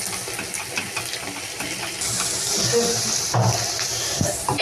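Onions and green chillies sizzling in hot oil in a wok: a steady hiss that grows louder about two seconds in. The spatula scrapes and knocks against the wok a few times near the end.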